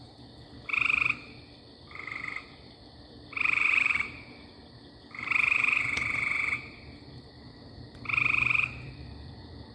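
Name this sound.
frog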